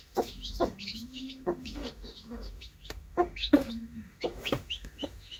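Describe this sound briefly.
Newly hatched chicks peeping constantly in quick short notes, while the broody hen answers now and then with soft, low clucks.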